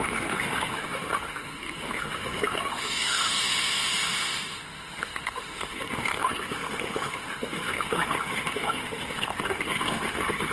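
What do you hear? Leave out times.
Heard underwater.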